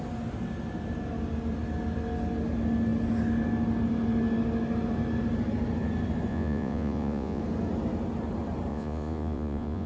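Fire truck's diesel engine running steadily with a low hum, louder about two and a half to five and a half seconds in as the truck is passed close by.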